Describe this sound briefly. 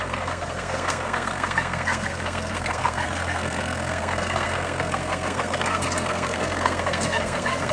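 Tractor engines running across a series of separate clips.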